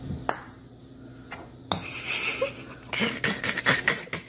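Sharp clicks of a putter striking golf balls and balls knocking together on an indoor putting mat: single clicks about half a second and two seconds in, then a quick run of clicks near the end.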